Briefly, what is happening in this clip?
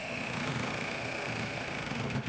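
A TackLife 12-volt cordless mini reciprocating saw with a 12-inch pruning blade cutting into a thick block of wood: a steady motor whine over the rasp of the blade.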